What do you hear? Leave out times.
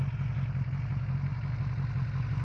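Suzuki GSX sport bike's inline-four engine held at high revs during a burnout, the rear tyre spinning on the tarmac. The engine note stays steady.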